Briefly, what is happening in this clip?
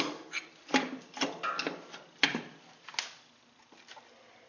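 Irregular metal clicks and taps of steel tools and parts on a tractor transmission's shift housing, as a bar works a jammed shift rod back into place and the shift cover is handled.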